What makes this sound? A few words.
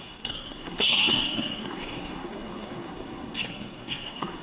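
tennis rally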